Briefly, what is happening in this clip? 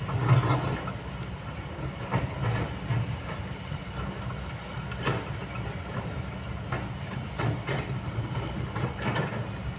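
Kobelco long-reach excavator's diesel engine running steadily, with scattered knocks and clanks as the bucket works among the riverbank stones.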